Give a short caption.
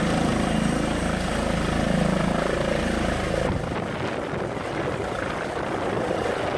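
Eurocopter EC135 air ambulance helicopter running on the helipad, its turbines and rotor making a loud, steady sound.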